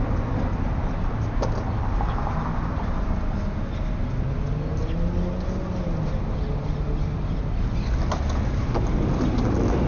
Blvd. López Mateos Pte., Obregon, León, Gto., Mexico - Desde el puente del Parque Hidalgo, arriba del bulevar.
From the Parque Hidalgo bridge, above the boulevard.
Traffic coming and going on the boulevard and some people going over the bridge, among them, some with skateboards.
I made this recording on november 29th, 2021, at 1:04 p.m.
I used a Tascam DR-05X with its built-in microphones and a Tascam WS-11 windshield.
Original Recording:
Type: Stereo
El tráfico que va y viene en el bulevar y algunas personas pasando por el puente, entre ellos, algunos con patinetas.
Esta grabación la hice el 29 de noviembre de 2021 a las 13:04 horas.
Guanajuato, México, 29 November 2021